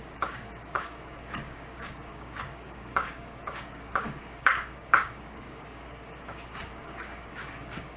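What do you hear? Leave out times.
Kitchen knife slicing a bell pepper on a cutting board: irregular knocks of the blade against the board, a few louder ones among softer taps, with pauses between.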